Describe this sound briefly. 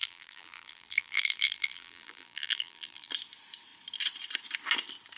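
Small hard parts clicking, clinking and rattling as they are handled, in many quick irregular knocks.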